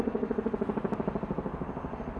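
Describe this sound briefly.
Helicopter passing overhead: a steady, rapid rotor beat over a low drone.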